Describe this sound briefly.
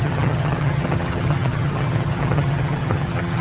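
Steady low hum with hiss and faint, scattered crackles: the background noise of an old film soundtrack between lines of narration.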